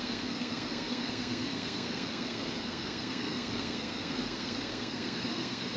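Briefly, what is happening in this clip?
Van's RV-10 single-engine piston aircraft in flight: engine and propeller droning steadily, mixed with the hiss of air rushing past the airframe.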